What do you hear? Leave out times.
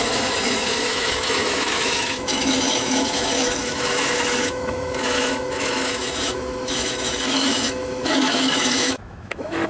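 Turning gouge cutting a spinning black walnut bowl on a wood lathe.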